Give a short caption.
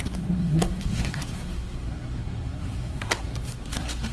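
Cotton dog bandanas being shuffled and laid down by hand on a towel-covered table: soft fabric rustling with scattered light taps and clicks from their tags.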